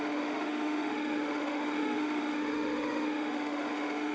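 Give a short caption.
Home-movie film projector running: a steady motor hum and whir from the film transport, unchanged throughout.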